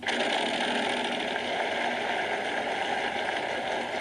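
The Wheel of Fortune wheel spinning: the rapid clicking of its pegs against the pointer flapper, a dense steady clatter that starts about a quarter second in and carries on to the end. It is heard through a phone's speaker.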